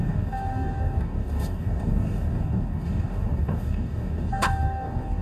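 Car driving down a street, heard from inside the cabin: a steady low rumble of engine and road noise, with a thin steady whine that comes and goes and a few light clicks.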